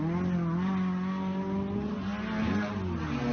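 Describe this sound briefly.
Off-road vehicle's engine revving hard under load.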